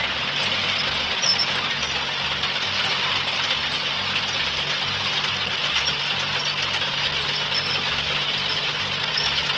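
Truck engine running steadily, a low pulsing rumble under a constant hiss.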